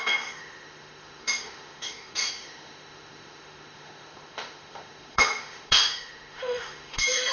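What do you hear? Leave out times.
A metal spoon clinking against a small metal toy pot.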